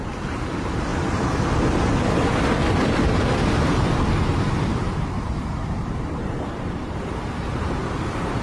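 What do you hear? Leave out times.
Small sea waves breaking and washing up a pebble beach.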